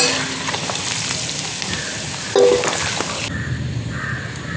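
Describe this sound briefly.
Mutton pieces sizzling in ghee in a large iron pan, with long metal ladles scraping and clanking against the pan as the meat is scooped out. There are several sharp clanks.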